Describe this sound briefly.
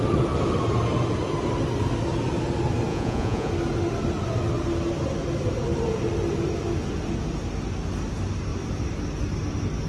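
London Underground 1992 Stock Central line train braking into an underground platform.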